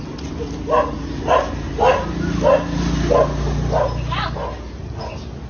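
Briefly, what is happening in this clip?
A dog barking: one short bark.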